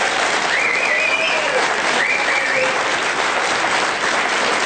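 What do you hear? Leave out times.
Studio audience applauding steadily.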